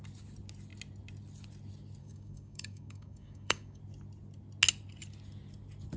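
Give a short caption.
Antique Swiss lever-escapement pocket watch by Ch. Hermann & Co., hand-wound, ticking fast and evenly over a low steady hum.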